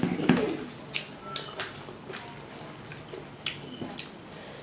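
Close-miked mukbang eating sounds: scattered sharp, wet mouth clicks and smacks from chewing. A louder rustle and clatter of food being handled comes in the first second.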